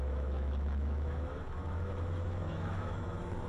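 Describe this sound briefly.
City bus running, heard from inside the cabin: a loud low rumble with a steady hum.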